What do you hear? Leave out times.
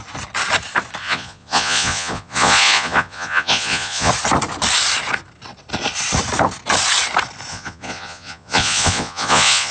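Loose sheets of paper (old book pages and printed scrapbook paper) rustling, crinkling and sliding against each other as they are leafed through and laid down one by one.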